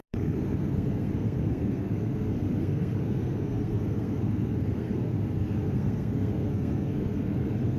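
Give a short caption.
Jet airliner cabin noise in cruise: a steady low rumble of engines and airflow with a faint constant hum.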